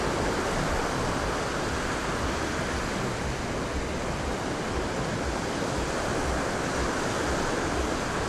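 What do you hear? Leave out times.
Small Black Sea waves breaking and washing up a sandy beach: a steady rush of surf that swells a little a few times.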